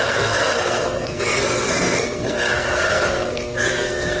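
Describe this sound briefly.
A woman breathing hard in a steady rhythm during toe touch crunches.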